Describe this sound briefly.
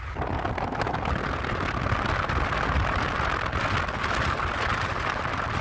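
Steady road and wind noise of a moving car: tyre rumble with air rushing past.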